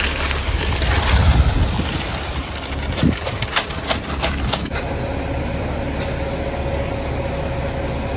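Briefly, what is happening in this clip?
Ready-mix concrete mixer truck's diesel engine running steadily while the drum turns and concrete discharges down the chute.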